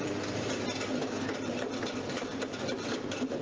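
Electric sugarcane juice machine running while a cane stalk is pushed into its cleaning port, the rotating cleaner scraping the cane's outer skin. A steady motor hum with a fast, dense rattle of fine ticks.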